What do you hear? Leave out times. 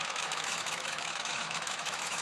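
Supercharged engine of a two-wheel-drive pulling truck running steadily at idle.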